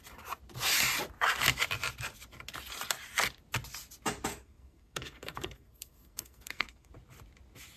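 Heavy craft paper being slid and handled on a plastic scoring board: a longer sliding rustle about a second in, then scattered light taps and scratches of paper and tool.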